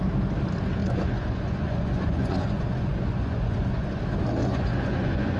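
Electrolux dishwasher running its wash cycle: a steady pump hum with water spraying inside the tub, and a few louder swishes of water about a half, two and four seconds in.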